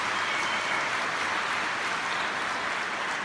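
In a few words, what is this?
applause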